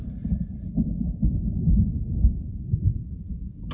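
Muffled, low rumbling patter of rain drumming on a car roof, heard from inside the cabin, with small irregular thuds.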